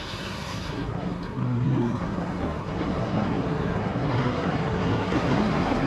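Motorcycle riding along, its engine running under a steady rush of wind noise, both growing gradually louder.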